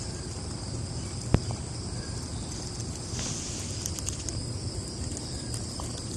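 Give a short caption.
A steady, high-pitched insect chorus, with a few sharp clicks scattered through it.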